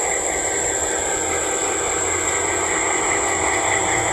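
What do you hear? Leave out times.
G-scale Western Maryland BL2 model diesel locomotive and slug running on garden-railway track toward the listener, a steady running hum growing slightly louder as it nears, over a constant high insect buzz.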